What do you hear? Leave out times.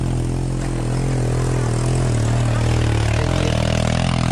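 Motorcycle engine running steadily as it is ridden over a rocky dirt track.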